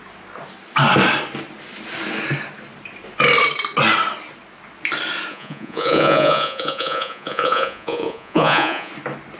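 A man burping repeatedly, a series of loud belches one after another, just after gulping down a drink.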